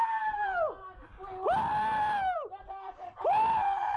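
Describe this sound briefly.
Fans screaming in celebration of a game-winning final strikeout.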